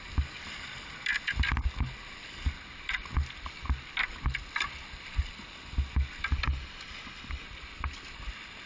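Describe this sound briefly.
Whitewater kayak being paddled down a river rapid: a steady rush of moving water with frequent knocks and splashes from the paddle strokes and water slapping the plastic hull.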